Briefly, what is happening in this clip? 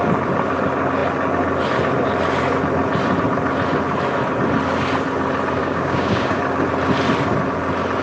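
A wooden river boat's engine running steadily under way, a constant hum, with wind gusting on the microphone.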